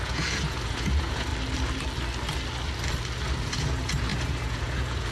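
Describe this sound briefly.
Shell-on shrimp frying in a pan with a faint, steady sizzle. A few light taps come as they are turned over.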